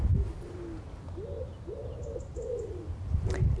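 A pigeon cooing, a repeated series of short low coos, over a low rumble, with a thump about a third of a second in and another shortly before the end.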